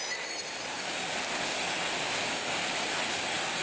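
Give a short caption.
Steady din of container-production machinery on a factory floor.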